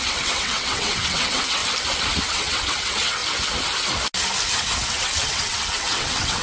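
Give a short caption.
Steady outdoor rushing noise with an uneven low rumble of wind buffeting the microphone, broken by two brief dropouts where the footage is cut.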